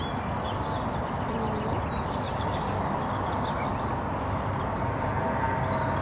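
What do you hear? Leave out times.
Crickets trilling steadily in one high, rapidly pulsing note over an even low background rumble.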